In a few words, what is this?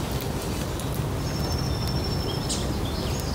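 birds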